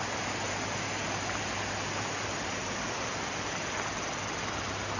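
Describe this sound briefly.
Steady rushing of stream water, with a faint low hum underneath.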